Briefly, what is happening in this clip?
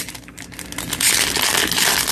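Foil wrapper of an Upper Deck Champs hockey card pack being torn open and crinkled by hand.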